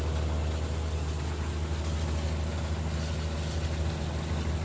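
Cummins M11 inline-six diesel engine of a White/GMC truck running steadily under load at highway cruise, about 1,500 rpm, heard as a loud, even low drone inside the cab.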